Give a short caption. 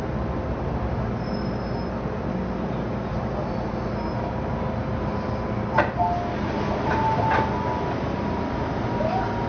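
Cabin noise inside an MTR Metro-Cammell M-Train: a heavy low rumble that eases off as the train slows.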